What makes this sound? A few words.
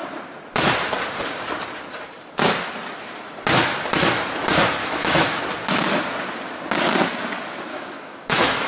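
fireworks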